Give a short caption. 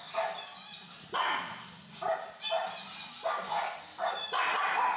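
Dog barking repeatedly at something outside the window: about a dozen short, sharp barks in irregular clusters.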